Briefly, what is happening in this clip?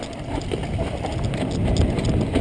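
Ride noise from a mountain bike on a dirt forest singletrack, picked up by a camera carried on the rider: an uneven rumble of tyres and wind with scattered knocks and rattles over bumps.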